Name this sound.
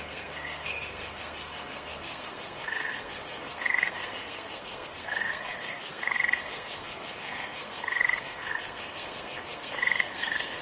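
frog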